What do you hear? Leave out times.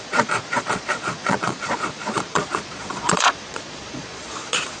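Small irregular metallic clicks and rattles of a screwdriver undoing Torx screws and of loose screws being handled at a car dashboard's display mount, with a few louder sharp knocks of hard plastic and metal scattered through.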